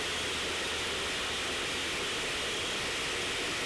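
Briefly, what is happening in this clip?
Go-kart engine running steadily at speed, heard through an overloaded onboard camera microphone: very loud and distorted, with little change in level.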